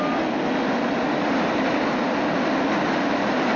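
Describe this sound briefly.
Road and wind noise inside a four-wheel drive cruising at highway speed: a loud, steady rush, with faint tones that slowly rise in pitch now and then.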